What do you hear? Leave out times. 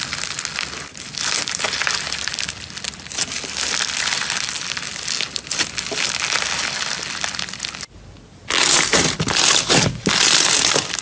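Hands working slime, with no voice.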